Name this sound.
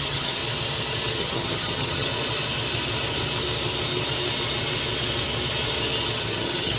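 bandsaw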